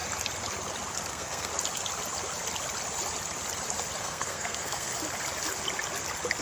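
Water running steadily along a small concrete irrigation channel, with a few light clicks about three-quarters of the way through.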